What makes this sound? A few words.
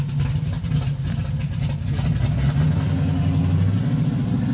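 car engine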